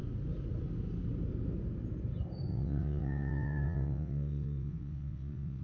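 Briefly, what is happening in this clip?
Outdoor ambience.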